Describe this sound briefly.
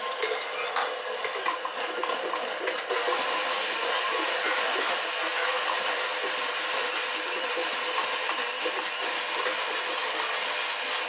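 Vitamix blender motor running, blending a thick zucchini-and-tahini hummus while the tamper pushes it into the blades.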